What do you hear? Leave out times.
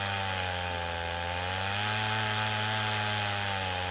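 Two-stroke chainsaw cutting through an ironbark log.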